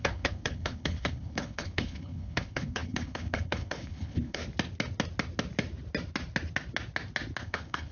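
Back of a metal ladle tapping rapidly on the rind of a halved pomegranate held cut side down, knocking the seeds loose into a bowl: about five or six taps a second, with a couple of short pauses.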